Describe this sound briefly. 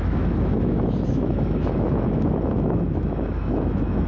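Norfolk Southern diesel locomotives running as they slowly move a train of covered hoppers, with a steady low engine rumble. Wind buffets the microphone throughout.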